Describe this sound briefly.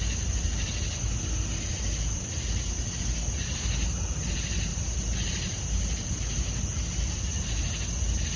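Night-time chorus of crickets and other insects: a steady high trill.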